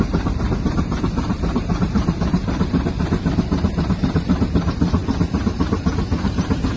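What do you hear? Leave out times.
25 hp George White steam traction engine belted to a Baker fan, working steadily under load at 95 psi, its exhaust beating in a rapid, even rhythm.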